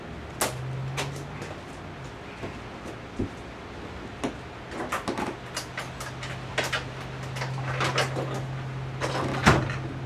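Scattered light clicks and knocks of tools or parts being handled. A steady low hum sounds briefly about half a second in and again through the second half.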